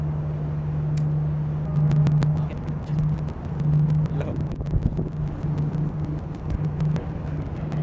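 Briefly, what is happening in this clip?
A steady low engine drone.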